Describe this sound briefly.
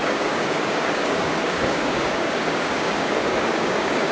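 Creek water rushing steadily below, an even roar of flowing water.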